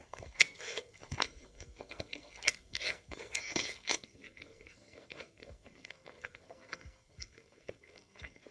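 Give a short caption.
Close-miked chewing of mutton curry and rice, with many sharp wet mouth clicks and smacks.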